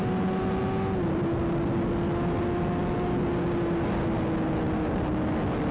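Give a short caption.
Honda CBR1000RR superbike's inline-four engine running at high speed under heavy wind rush.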